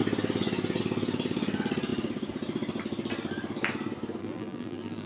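A motorbike engine idling with a steady fast pulse, easing slightly after about two seconds. Over it, carom billiard balls click against each other twice, about three and four seconds in.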